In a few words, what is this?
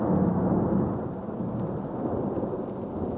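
thunderstorm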